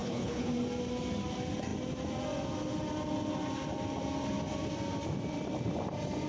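Electric local train running, heard from its open doorway: a steady rumble of wheels on the rails with the electric traction motors' whine, several tones that shift in pitch as the train moves along.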